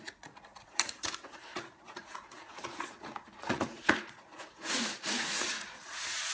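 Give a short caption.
Cardboard toy box being cut and opened by hand: scissors snipping through the tape, cardboard scraping and sliding, and scattered knocks and taps as the box and its inner tray are handled.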